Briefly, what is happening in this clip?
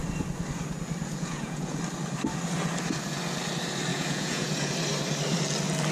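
Traxxas TRX-4 RC crawler's electric motor and gearbox whining as it drives slowly over sand and roots, the whine rising and falling in pitch with the throttle. There are a few sharp clicks along the way.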